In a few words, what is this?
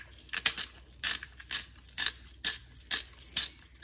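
pepper grinder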